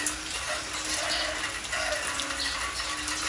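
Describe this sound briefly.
Heavy rain falling steadily, with the even hiss of water splashing on the yard. A faint low note repeats over and over underneath.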